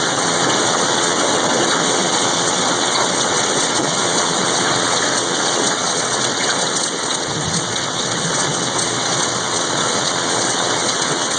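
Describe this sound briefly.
Hail and rain falling steadily in a storm: an even hiss of precipitation dotted with many sharp ticks of individual hailstones striking.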